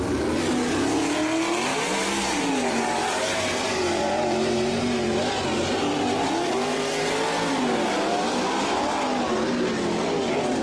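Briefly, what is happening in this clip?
Sprint car's methanol-burning 410 V8 lapping a dirt oval alone, its engine note climbing and dropping again and again as it drives off the corners and lifts into them.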